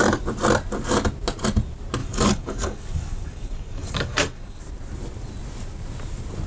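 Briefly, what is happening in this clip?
Scissors snipping through folded fabric to cut out a neckline.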